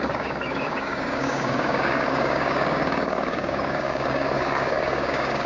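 Light single-engine helicopter hovering low, its rotor beating in a steady rapid chop over the engine's drone. The sound cuts off abruptly at the very end.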